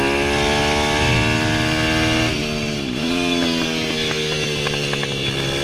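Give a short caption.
Stomp supermoto pit bike engine revving hard as it accelerates, its pitch climbing in repeated rising sweeps, with quick drops at gear changes and lower, softer stretches when the throttle comes off for corners.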